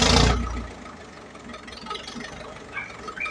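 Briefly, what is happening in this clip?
Small tractor engine running slowly with a low, steady rumble as the tractor pulls forward out of a yard.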